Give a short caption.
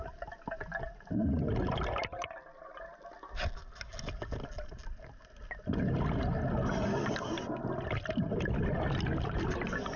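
Scuba diver breathing through an Atomic regulator underwater: the rush of exhaled bubbles comes in irregular bursts.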